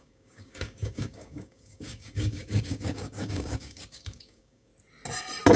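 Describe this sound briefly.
A knife sawing back and forth through a chum salmon along its backbone on a wooden cutting board: a run of short, repeated cutting strokes.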